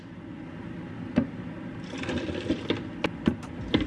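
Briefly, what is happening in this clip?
A plastic measuring cup scooping thick, chunky chowder from a pot and tipping it into a blender jar. There are scattered knocks of the cup against the pot and the jar, and soft scraping and wet plops as the soup slides in.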